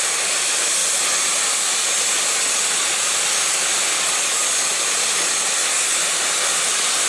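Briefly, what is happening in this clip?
Airbus H145 D3 rescue helicopter running on the ground with its rotors turning: a steady, loud turbine whine from its two Safran Arriel 2E turboshaft engines over a constant rushing rotor noise, with no change in pitch or level.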